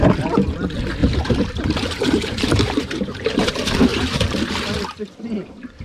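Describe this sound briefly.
Water spraying and splashing into a bass boat's livewell from its aerator, mixed with handling noise.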